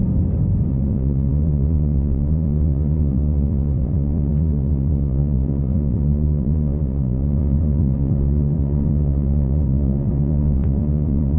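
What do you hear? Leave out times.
Airbus A321neo cabin noise while taxiing: a steady low rumble of the engines and rolling gear, with faint engine tones slowly gliding in pitch.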